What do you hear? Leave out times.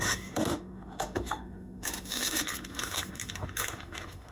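Snack packaging and containers being handled: a run of sharp clicks and knocks with crinkling.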